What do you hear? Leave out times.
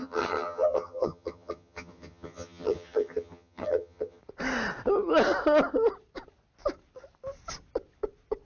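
A man sobbing uncontrollably.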